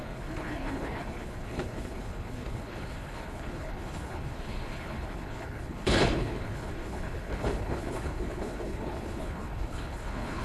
台北市中山區桓安里 - Walking across the different streets
Walking across the different streets, Footsteps, Traffic Sound, Motorcycle Sound, Pedestrians, Construction site sounds, Binaural recordings, Zoom H4n+ Soundman OKM II